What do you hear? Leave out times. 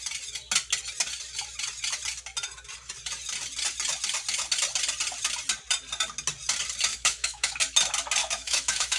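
Wire balloon whisk beating a thin egg, oil, milk and semolina batter in a glass bowl: quick, rhythmic clicking and swishing of the wires against the glass.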